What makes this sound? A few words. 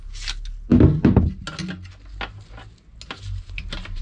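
recoil starter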